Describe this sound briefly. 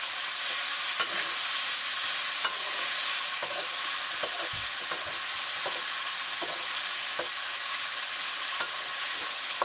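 Food frying in a black iron wok over a wood fire: a steady sizzle, with light clicks and scrapes of a spatula stirring against the pan now and then.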